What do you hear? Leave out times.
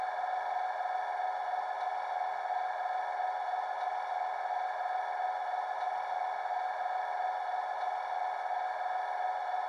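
Recorded Class 91 electric locomotive air compressor played through a model loco's DCC sound decoder speaker: a loud, steady mechanical whine while stationary.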